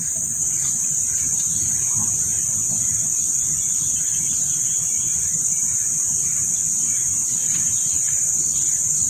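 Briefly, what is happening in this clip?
Steady high-pitched chorus of insects droning without a break.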